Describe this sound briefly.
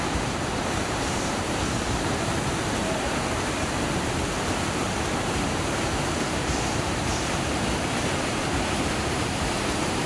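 Steady roar of a big whitewater rapid on the Colorado River, churning water with no let-up.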